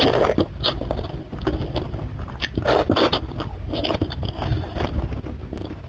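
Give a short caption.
Close-miked eating.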